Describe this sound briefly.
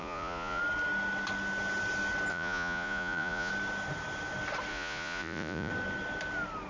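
Plastic injection moulding machine running through its cycle.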